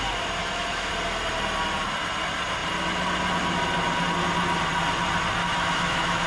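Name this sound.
car engine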